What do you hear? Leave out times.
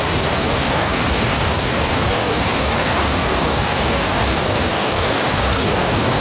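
Steady, dense rush of falling water from a waterfall.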